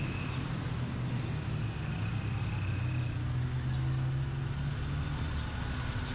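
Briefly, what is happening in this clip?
City street traffic: car and motorcycle engines running and passing steadily.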